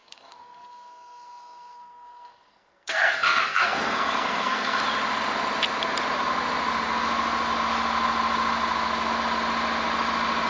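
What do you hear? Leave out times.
Honda NC700X's 670 cc parallel-twin engine.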